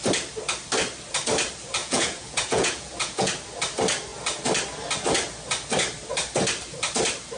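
A cat batting at a pet-door flap, knocking it against its frame over and over in sharp knocks, about two or three a second.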